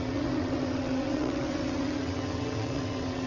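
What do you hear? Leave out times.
John Deere X570 lawn tractor's V-twin engine running steadily at working speed, driving its front-mounted snowblower, with a constant hum. The footage plays at double speed, so the drone sounds higher than in life.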